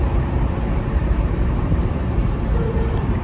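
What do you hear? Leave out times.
Road and tyre noise inside the cabin of a Nissan Leaf ZE0 electric car while driving, with no engine sound.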